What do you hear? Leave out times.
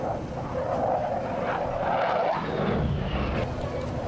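Boeing F/A-18D Hornet's twin General Electric F404 turbofans, a loud steady jet rumble heard from the ground, with voices in the background.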